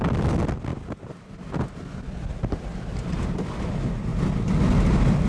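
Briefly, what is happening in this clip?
Strong tornado winds buffeting the microphone in a dense, steady rush.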